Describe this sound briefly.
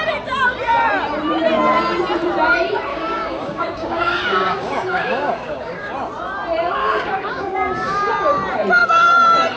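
Onlookers chattering, many voices talking over one another outdoors.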